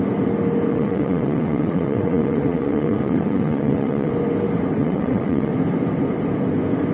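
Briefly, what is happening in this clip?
Jet airliner cabin noise from a seat over the wing: the steady roar of the engines and rushing air, with a steady hum that fades in and out.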